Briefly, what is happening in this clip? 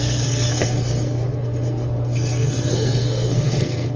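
A D2 steel knife blade, clamped in a DMT Aligner angle guide, is stroked back and forth across a sharpening stone.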